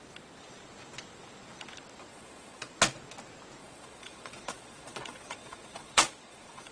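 Small screwdriver prying along the edge of an Acer Aspire V5 laptop keyboard: scattered light plastic clicks and ticks, with two sharper snaps, one about three seconds in and one about six seconds in, as the keyboard's retaining tabs pop loose.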